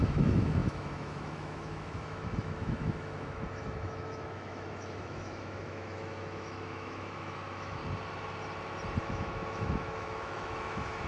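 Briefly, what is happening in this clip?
Heavy asphalt distributor truck's engine running as it drives past spraying preservative seal.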